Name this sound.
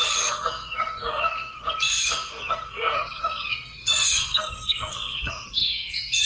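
songbirds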